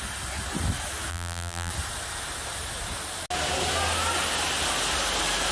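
Steady hiss and splash of water pouring down from a fountain onto rocks, with a brief dropout about three and a half seconds in, after which the noise is louder and distant voices are heard.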